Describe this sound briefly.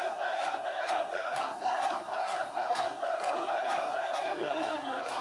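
Shia mourners performing matam: a crowd of men chanting loudly in unison while open hands strike chests in a steady, repeated rhythm of sharp slaps.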